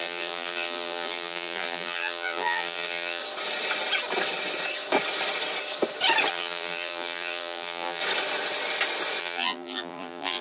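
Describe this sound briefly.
Water running steadily into a bathtub while a dog is washed, with small splashes now and then.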